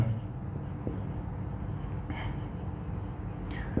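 Marker pen scratching on a whiteboard as a word is written, faint and in short strokes.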